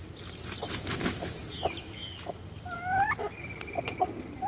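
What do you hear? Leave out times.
Chickens clucking.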